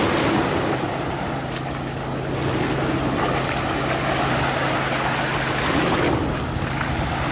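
Small waves breaking and washing up a sandy shore, with a steady low engine hum underneath.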